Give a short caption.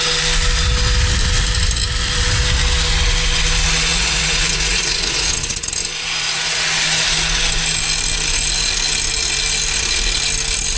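Angle grinder running under load, grinding steel off the ears of a rear brake caliper bracket, with a steady motor whine and the hiss of the disc on metal. The pitch and level dip briefly a few times as the disc is pressed in and eased off.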